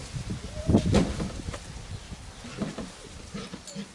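Labrador Retriever puppy giving a few short whining yelps, the loudest about a second in and another near the end.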